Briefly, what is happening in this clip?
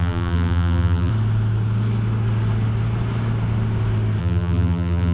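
Diesel engine of a loaded tracked dumper working through deep mud, a steady deep drone.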